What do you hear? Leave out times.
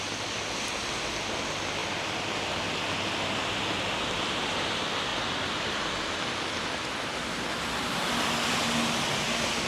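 Heavy rain falling on a city street, a steady hiss that swells and eases a few times.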